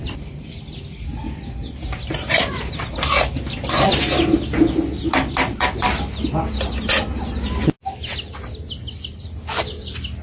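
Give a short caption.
Metal ladle stirring curry in a metal kadai, scraping and knocking against the pan.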